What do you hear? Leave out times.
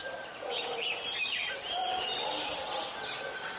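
Red-whiskered bulbuls calling and singing back and forth in short whistled and chirping phrases.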